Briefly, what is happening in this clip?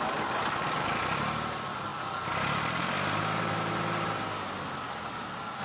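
Massey Ferguson 240 tractor's three-cylinder Perkins diesel idling steadily, an engine the owner says is tight with no blow-by.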